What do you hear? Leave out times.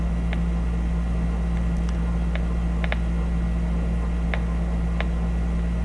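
Channel Master 6506 six-transistor AM radio at full volume, tuned across the band with no station coming in.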